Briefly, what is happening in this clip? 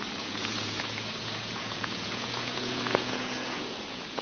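Heavy rain falling steadily: an even hiss with many scattered sharp ticks of nearby drops.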